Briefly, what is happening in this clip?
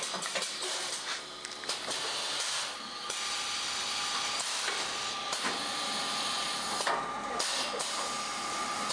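Pneumatic brick bag packing machine running: a steady hiss of compressed air with repeated sharp clacks and knocks from its moving parts.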